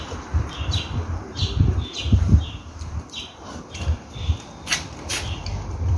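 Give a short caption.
Small birds chirping over and over in short, high calls.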